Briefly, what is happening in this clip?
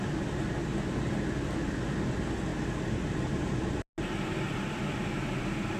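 Steady whirring background noise like a running fan.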